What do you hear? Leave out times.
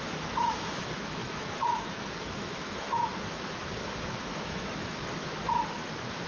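Steady rushing of a jungle river.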